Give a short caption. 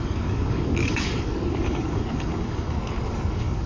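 A car driving past on the street.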